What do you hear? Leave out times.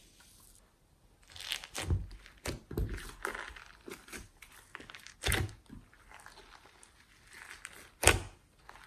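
Glossy slime being pressed, stretched and folded by hand in a glass dish.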